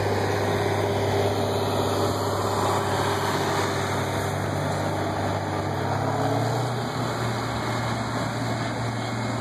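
Diesel engines running steadily with a low drone, whose pitch steps up slightly about seven or seven seconds in.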